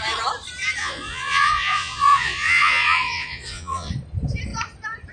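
Several women's voices shouting and calling out to one another, overlapping and high-pitched, loudest around the middle. Excited calls between teammates during open play.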